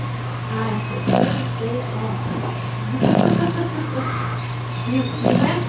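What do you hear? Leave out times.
A sleeping baby breathing noisily through an open mouth.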